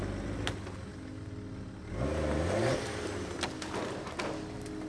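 Nissan Patrol 4x4's engine running at low speed while it crawls over a rough, stony forest track, revving up briefly about two seconds in. Several sharp knocks are heard, from the tyres and chassis going over stones and logs.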